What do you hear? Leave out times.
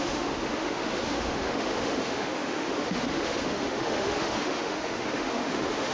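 The North Fork of the Virgin River rushing steadily over a shallow, rocky riffle.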